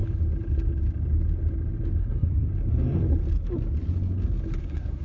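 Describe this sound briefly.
Pickup truck driving slowly across a field, heard from inside the cab: a steady low engine and road rumble.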